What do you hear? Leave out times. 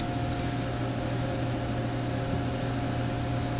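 Steady low electrical hum of running vending machines, their refrigeration and fans.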